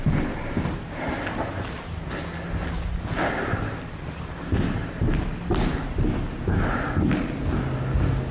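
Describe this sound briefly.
Footsteps on a bare concrete floor with scattered thuds and knocks.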